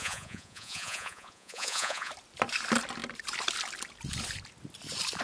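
Shallow seawater sloshing and splashing in irregular bursts as rubber boots wade and long tongs move through a tidal puddle.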